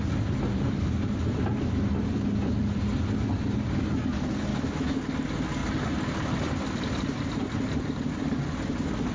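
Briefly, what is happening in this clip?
Narrow-gauge diesel locomotive's engine running steadily as it hauls a passenger carriage.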